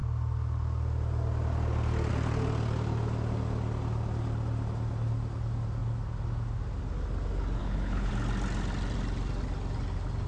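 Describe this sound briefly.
Vintage tractors driving past one after another, their engines running with a steady low drone. The sound swells and fades several times as each tractor passes.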